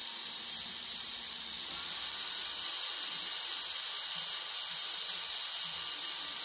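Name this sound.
drill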